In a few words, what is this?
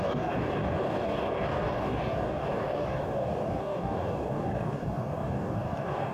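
airplane engine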